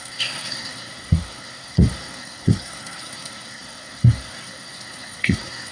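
Six soft, dull thumps at uneven intervals, with a faint high chirp near the start and another near the end.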